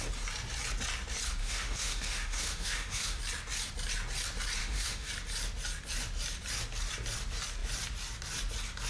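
A medium 400-grit stone worked back and forth under firm pressure along a ski's steel base edge, a rasping rub about four strokes a second. It is deburring and hardening the edge after filing.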